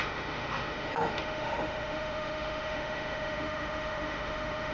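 Steady electrical hum with a single sharp knock about a second in.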